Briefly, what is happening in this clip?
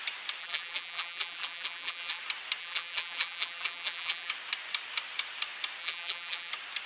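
Wind-up mechanical kitchen timer's clockwork ticking as it counts down.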